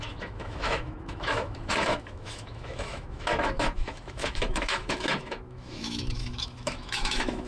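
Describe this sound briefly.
Irregular metallic clinks and knocks of camping gear being handled.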